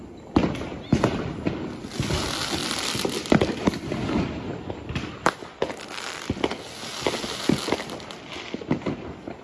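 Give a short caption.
Fireworks and firecrackers going off.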